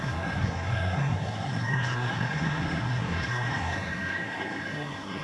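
Steady low mechanical rumble with a few faint steady whines above it: the drone of a carnival's ride machinery and generators.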